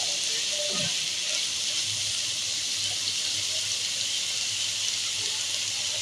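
Chicken and onions sizzling steadily in hot oil in a nonstick wok, an even high hiss. A wooden spatula stirs them briefly near the start.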